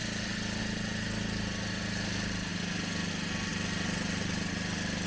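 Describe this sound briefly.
Small motorboat engine running steadily at a constant speed, a low, even hum that neither rises nor falls.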